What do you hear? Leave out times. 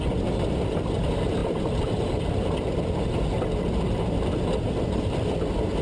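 Narrow-gauge steam locomotive 487 running along the track, heard from a camera at its headlight: a loud, steady rush of wind and rumble of the running gear, with no distinct exhaust beats.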